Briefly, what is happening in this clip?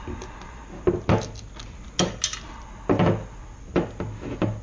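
Irregular knocks and clatter of a metal engine-computer case and its loose metal cover plate being handled and set down on a desk.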